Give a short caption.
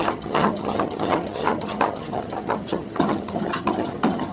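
A metal ladle stirring and scraping a thick ragi and jaggery mixture in a steel pot as it cooks down and stiffens. It makes a fast, uneven run of scrapes and knocks against the pot.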